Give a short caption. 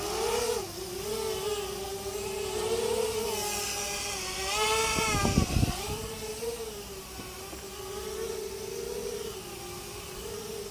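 Small FPV quadcopter's motors and propellers whining in flight, the pitch rising and falling constantly with throttle and stick corrections as the pilot overcompensates on the controls.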